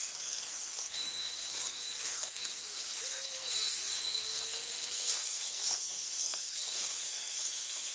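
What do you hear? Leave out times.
Corded angle grinder cutting through square steel tubing: a steady high whine over a grinding hiss, the pitch dipping slightly each time the disc bears down on the steel.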